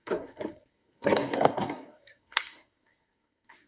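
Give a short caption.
Irregular short scrapes and crunches, a dozen or so.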